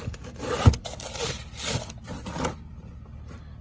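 Crumpled newspaper packing and cardboard rustling and scraping as a glass jar is pulled out of a divided bottle box, with one sharp knock about a second in. The rustling dies down about three seconds in.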